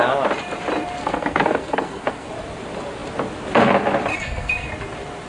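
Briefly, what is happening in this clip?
Indistinct voices and street noise, with short knocks from handling the camcorder.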